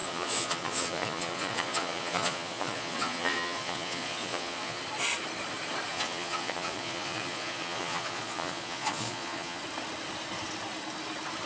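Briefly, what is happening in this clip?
Manx Electric Railway electric tram and open crossbench trailer rolling slowly past, wheels clicking and knocking irregularly over rail joints and points. It grows louder as the cars draw near.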